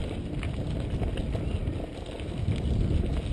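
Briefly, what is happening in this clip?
Mountain bike rolling over a dirt and gravel track.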